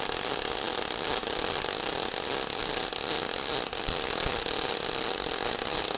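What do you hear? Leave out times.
Weldinger MEW 201 SYN ECO welder MIG welding with solid wire and shielding gas, the settings turned up a little. The arc sizzles steadily while laying a bead on steel plate.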